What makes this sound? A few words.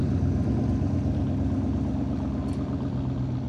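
car engine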